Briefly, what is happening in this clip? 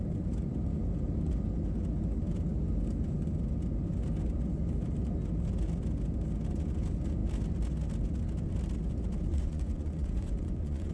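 Steady, loud low rumble of an Airbus A320's jet engines and wheels rolling on the runway, heard from inside the passenger cabin.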